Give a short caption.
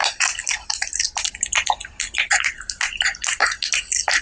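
A cat eating diced tomato and cucumber out of a soft tortilla taco, close to the microphone.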